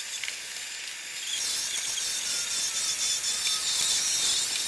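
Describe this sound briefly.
iRobot Roomba 870 robot vacuum running, its sound fast-forwarded into a high-pitched mechanical chatter and hiss with scattered clicks.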